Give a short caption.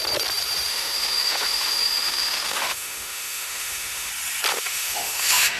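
Oxy-fuel cutting torch hissing steadily with a faint high whistle as it cuts through a steel beam.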